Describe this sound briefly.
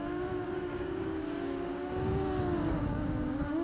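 QAV250 racing quadcopter's brushless motors and propellers whining, as heard from a camera on the drone, the pitch wavering up and down with throttle changes.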